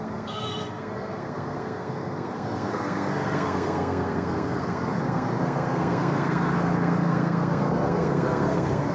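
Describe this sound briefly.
Motor engines running, the sound swelling and fading as they pass.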